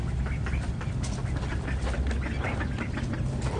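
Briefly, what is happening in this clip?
Ducks quacking in short repeated calls, with chickens calling among them.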